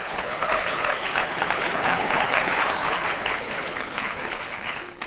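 Recorded crowd applause, a dense, steady clatter of many hands clapping, tailing off and cutting out near the end.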